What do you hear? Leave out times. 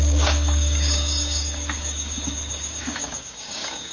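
Hands handling the wiring and plastic body of an opened rice cooker.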